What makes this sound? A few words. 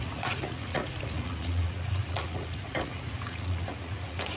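spoon and pan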